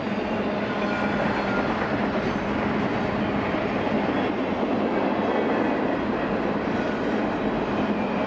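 BNSF freight train rolling past, a steady loud rumble of wheels on the rails with a faint steady low hum underneath.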